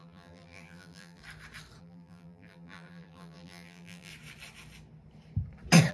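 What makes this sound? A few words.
toothbrush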